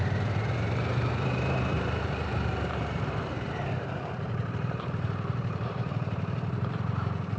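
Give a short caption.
Harley-Davidson Pan America's V-twin engine running under way on a dirt track.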